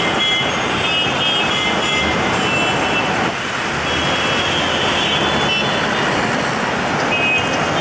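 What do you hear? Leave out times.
Busy road traffic: a steady wash of engine and tyre noise from many passing vehicles. Short high-pitched tones come and go throughout.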